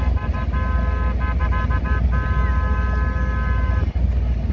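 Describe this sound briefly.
Boat horn sounding a quick run of short toots.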